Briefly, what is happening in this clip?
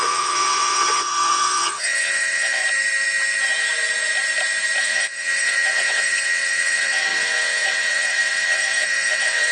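Electric power tools running with a steady high whine, in several short clips cut together.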